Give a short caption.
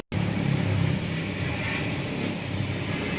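A motor running steadily.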